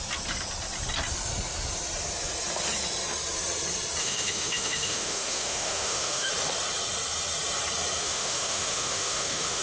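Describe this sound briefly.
Welding a steel profile onto a trailer's brake shoe carriers.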